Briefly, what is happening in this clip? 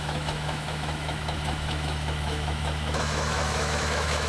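Doosan DX55 mini excavator's Yanmar 4TNV diesel engine running steadily with a deep, even hum as the machine travels on its steel tracks.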